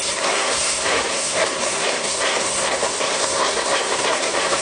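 Pouring into a bowl of Cocoa Pops cereal: a steady hiss dotted with many small ticks.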